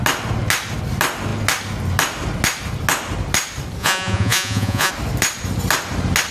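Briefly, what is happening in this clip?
Hammer blows on a red-hot leaf-spring machete blade against a steel post anvil.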